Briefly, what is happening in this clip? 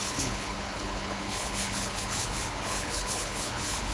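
Rear wheel hub and brake disc of a Ford Everest turned by hand.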